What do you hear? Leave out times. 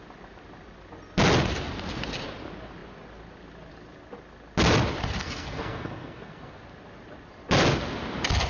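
Fireworks display.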